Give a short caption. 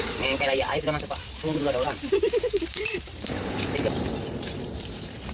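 Blacksmith's forge work on a machete blade.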